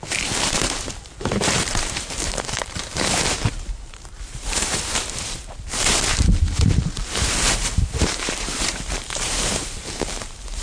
Soft walking through very dry leaves and twigs
autumn, branches, dry, fall, feet, field-recording, footstep, footsteps, forest, leaves, nature, outdoors, path, step, steps, twigs, undergrowth, walk, walking, woods